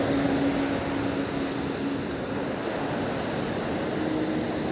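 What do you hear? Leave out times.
Surf breaking and washing up a sandy beach, with strong wind buffeting the microphone in a steady rushing noise. A faint steady low hum runs underneath.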